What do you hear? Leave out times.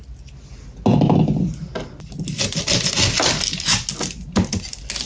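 Garlic cloves being peeled by hand: dry papery skins crackling and tearing, with scattered sharp taps on a plastic cutting board.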